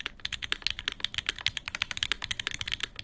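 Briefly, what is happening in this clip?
Fast, continuous typing on a Mesa TKL mechanical keyboard with a stainless steel plate, GMK keycaps and JWK Giant v4 switches lubed with Krytox 205g0.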